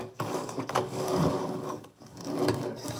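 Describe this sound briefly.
Pressed-steel Tonka toy truck body pieces scraping and knocking against each other as they are worked apart by hand: a few rough metal-on-metal scrapes.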